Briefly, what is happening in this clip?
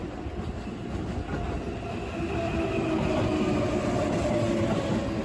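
Keihan 7000 series electric train pulling into a station.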